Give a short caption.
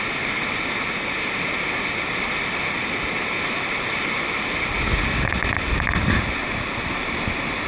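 Steady rush of a fast, rocky river's whitewater rapids.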